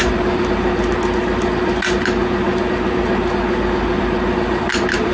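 A few light plastic clicks and taps from a powder compact and makeup brush being handled: one just after the start, then a close pair about two seconds in and another about five seconds in, over a steady low hum.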